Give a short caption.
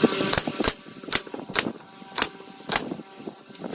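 Pneumatic brad nailer firing nails into pine boards: dozens of sharp single shots at irregular intervals.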